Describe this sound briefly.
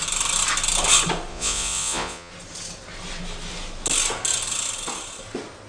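Road bike's rear freehub ticking in a fast buzz as the bike is wheeled along while its rear wheel coasts, in two stretches.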